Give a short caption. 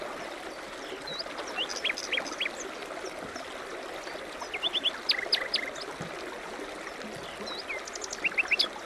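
A small forest stream trickling steadily, with birds chirping in short, scattered calls.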